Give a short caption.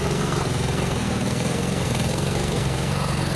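Side-by-side UTV engine running steadily at low revs, close by.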